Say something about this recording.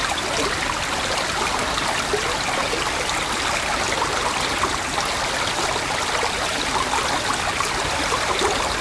Soundscapes > Nature
The beck in Keighley, West Yorkshire